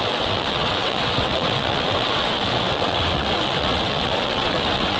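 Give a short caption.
Steady rushing of flowing river water.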